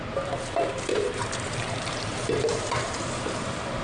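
Kitchen clatter: about five sharp metal clanks and knocks of pots and utensils, bunched from about a half to two and a half seconds in, some ringing briefly, over a steady background hiss.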